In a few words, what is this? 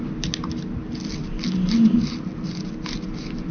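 fishing reel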